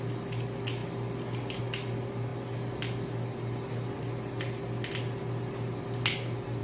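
Small sharp clicks, irregular and roughly one a second, from a screwdriver working the terminal screw of a handheld selector switch as a wire is fastened in, over a steady low hum.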